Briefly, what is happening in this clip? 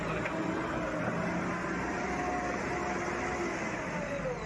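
JCB 3DX backhoe loader's diesel engine running under load as the loader works.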